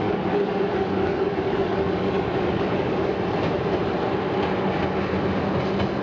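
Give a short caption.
A train running past at close range: a steady hum.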